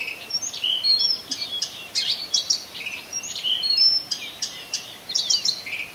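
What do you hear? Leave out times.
Birds singing at night, a dense, unbroken stream of quick, high chirps and whistles.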